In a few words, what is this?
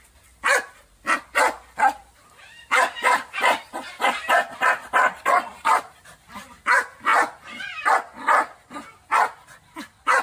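dog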